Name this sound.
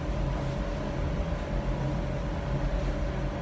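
room hum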